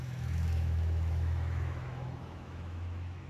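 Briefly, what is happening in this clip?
A car driving past on the street.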